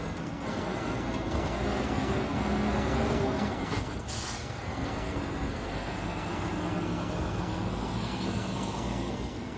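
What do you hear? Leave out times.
Mack LEU garbage truck's diesel engine revved hard again and again, its pitch rising and falling in long swells as it drives the hydraulics of the McNeilus side-loader arm and packer.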